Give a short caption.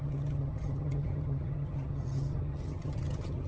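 Steady low rumble of engine and road noise inside the cab of a Ford Ranger pickup while it drives along.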